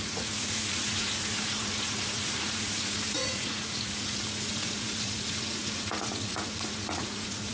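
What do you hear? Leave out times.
Onions frying in oil in a nonstick frying pan, a steady sizzle while being stirred with a wooden spoon, over a steady low hum.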